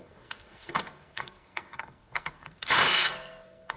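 Light clicks of small screws and tool handling, then about three seconds in a Makita brushless cordless impact driver runs in one short half-second burst, backing a screw out of the metal case of an electric power-steering control unit.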